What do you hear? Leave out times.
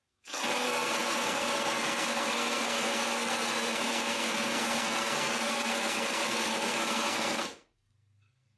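Ryobi cordless drill with a large bit boring into a ceramic wall tile, its motor running at a steady speed with the bit grinding against the tile.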